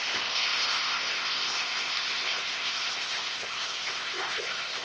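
Browned onions and freshly added chopped tomatoes sizzling steadily in hot oil in a kadhai on a gas burner.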